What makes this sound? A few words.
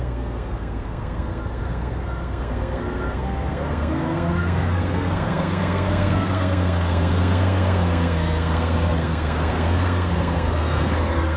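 truck engine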